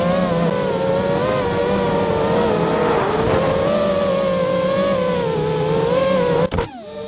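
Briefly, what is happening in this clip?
Armattan Chameleon Ti FPV quadcopter's four Xing 2306 2450kv brushless motors and propellers whining.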